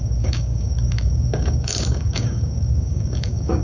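Scattered light metallic clicks and taps of hand tools and small parts being handled while the camshaft position sensor bolts are fitted, the loudest about two seconds in. Underneath runs a faint steady high-pitched whine and a low hum.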